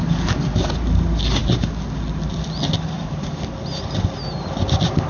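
Close handling sounds of a needle and wool being worked through an antique Persian rug's pile and foundation: soft rustling and scattered small clicks, the sharpest a little over a second in, with a faint low hum and a few faint high chirps.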